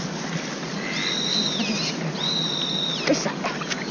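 A bird's high whistled call: three long, steady notes of about a second each, each rising in and falling off at the end. A brief click about three seconds in.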